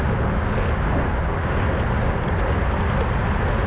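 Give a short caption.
Steady low rumble of wind and road noise from riding a bicycle through city traffic, with frequent small clicks and rattles.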